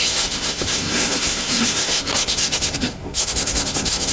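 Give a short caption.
A hand rubbing soft pastel into textured pastel paper to blend it. It makes quick, rhythmic scrubbing strokes.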